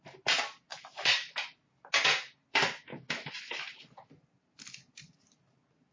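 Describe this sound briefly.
Handling noise from a metal trading-card tin being unwrapped and opened: irregular clusters of sharp crackles and rustles, some very loud, with pauses between them.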